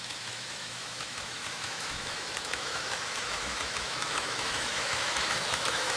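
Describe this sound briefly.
HO scale model train running along the track.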